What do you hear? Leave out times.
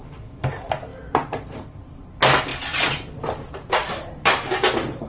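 Scattered clicks and short scraping rustles of card boxes being handled and moved on a counter.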